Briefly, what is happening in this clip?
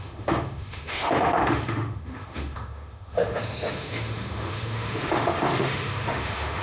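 Water from a handheld shower head running into a plastic basin.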